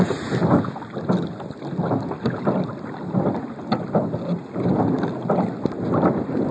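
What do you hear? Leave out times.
Lake water splashing and gurgling irregularly against the hull of a moving Hobie Outback kayak.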